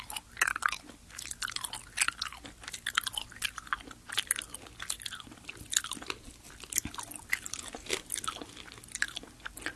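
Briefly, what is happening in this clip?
Close-up chewing of soft, sugar-coated sour gummy candies right at a binaural microphone.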